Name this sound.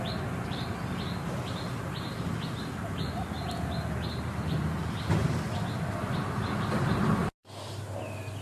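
bird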